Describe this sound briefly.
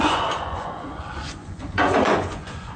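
Boat-lift spreader rig being taken down from overhead joists: a few separate knocks of wood and metal hardware.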